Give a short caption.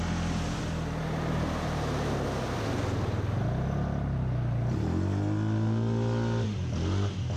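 Honda ATV engine running under throttle through mud and water, its pitch rising and falling several times as the throttle is worked, with a steady splashing wash underneath.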